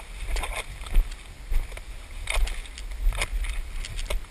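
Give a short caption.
Footsteps through leaf litter and low undergrowth.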